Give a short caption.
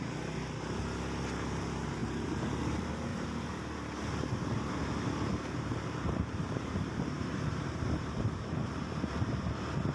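Small engine of a moving motorcycle running steadily, with road and wind noise.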